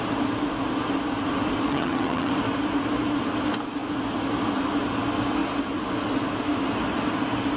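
Steady cabin noise inside a Boeing 757-300 airliner descending toward landing: an even rush of engine and airflow noise with a low hum.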